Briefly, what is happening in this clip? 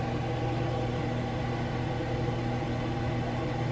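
Kitchen range hood fan running with a steady hum.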